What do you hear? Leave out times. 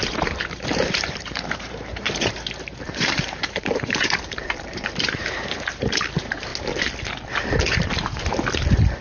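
Footsteps squelching through soft, wet mangrove mud, a few heavier low thuds among a constant scatter of small clicks and crackles.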